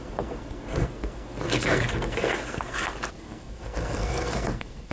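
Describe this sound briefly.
A hobby knife scoring and cutting through stiff, glue-hardened layered napkin sheets on a cutting mat, in several short scraping strokes, with sharp clicks as the stiff cut pieces are lifted and set down.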